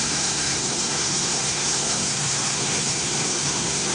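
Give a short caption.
Logmaster LM1 portable bandsaw mill running under load, its small engine droning steadily while the band blade cuts lengthwise through a pine log with a continuous hiss.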